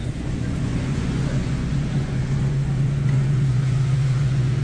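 Honda Brio's 1.2-litre four-cylinder engine running steadily through a newly fitted aftermarket downpipe, front pipe and resonator, a deep hum that grows slightly louder toward the end.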